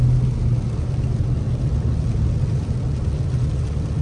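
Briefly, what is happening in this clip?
A car driving on a rain-soaked road, heard from inside the cabin.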